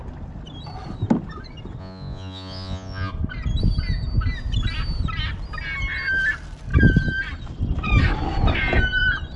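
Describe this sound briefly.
Birds calling over and over: a run of quick repeated chirps.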